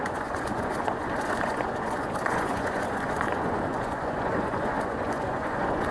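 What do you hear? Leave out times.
Tyres rolling over a gravel and dirt track: a steady crunching hiss with scattered clicks and knocks from the ride over the stones.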